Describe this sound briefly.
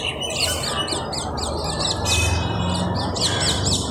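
Many birds chirping and calling over a steady low background din.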